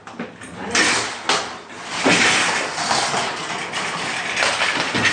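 A wire-mesh metal trolley being wheeled over a ridged entrance mat, its basket rattling and clattering, with several sharp knocks in the first two seconds or so.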